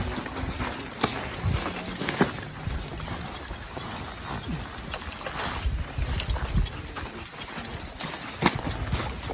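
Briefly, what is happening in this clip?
Footsteps of a file of soldiers in boots walking past on a sandy dirt trail: irregular crunching steps with knocks from their carried rucksacks and rifles.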